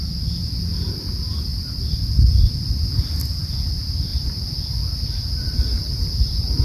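Steady, high-pitched chorus of crickets, with a fainter, evenly pulsing chirp beneath it. Low rumble on the microphone, with a thump about a third of the way in and another near the end.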